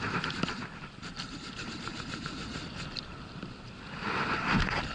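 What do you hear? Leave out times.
Baitcasting reel's drag giving line in short bursts as a strongly pulling hooked fish takes line against a tight drag setting.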